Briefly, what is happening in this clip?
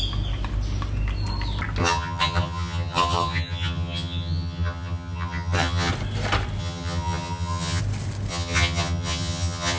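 Milk and yogurt pouring and dripping into a glass bowl, with light clicks and knocks of the cup against the glass.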